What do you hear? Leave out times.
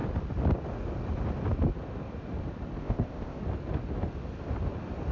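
Heavy wind buffeting the microphone of a camera moving along a road, a loud, fluttering rush that never lets up, with road traffic underneath.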